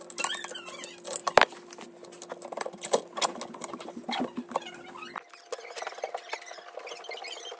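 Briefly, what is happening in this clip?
Rapid clicks, taps and light rattles of a bicycle crankset and chain being handled as the crank arms are pulled out and refitted.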